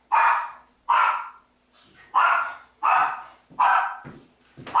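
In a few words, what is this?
dog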